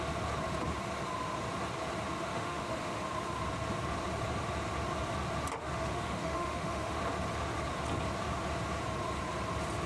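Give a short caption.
An engine idling steadily, with an even low pulse and a steady hum, not the van's own engine, which is not yet running.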